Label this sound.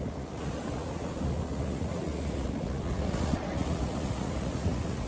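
ocean waves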